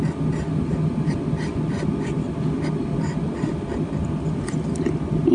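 Pencil scratching faintly on paper in many short strokes as small circles are drawn, over a low steady hum.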